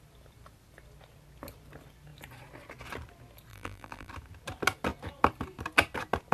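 Chewing on crunchy breaded fried chicken strips close to the microphone. It is faint at first, then turns into a quick run of sharp crunches, about four a second, over the last two seconds.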